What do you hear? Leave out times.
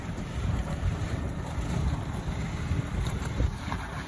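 Scania G480 tractor unit's 13-litre inline-six diesel running at low revs as the truck moves slowly, a steady low rumble.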